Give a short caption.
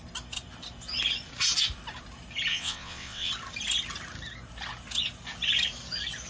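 A mixed aviary flock of small finches (society finches, Gouldian finches and owl finches among them) with small parakeets, chirping and calling without pause in many short, overlapping chirps.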